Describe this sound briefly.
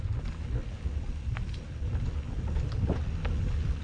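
Wind buffeting the microphone of a camera on a moving mountain bike, over a steady low rumble from the tyres rolling on a dirt single track. Scattered sharp clicks and rattles from the bike on the rough trail.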